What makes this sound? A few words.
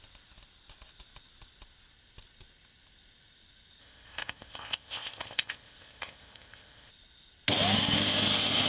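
vacuum cleaner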